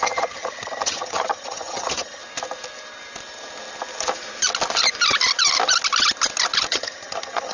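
Sped-up audio of a switch being installed: quick clicks and rattles of a screwdriver and the metal switch strap. From about halfway there is high-pitched, chipmunk-like chatter of a sped-up voice.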